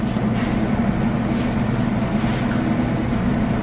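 A steady low hum of room background noise, with a few faint light taps.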